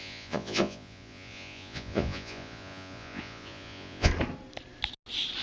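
A few light clicks and knocks of things being handled, with one sharp knock about three and a half seconds in, then a brief cut-out of the sound.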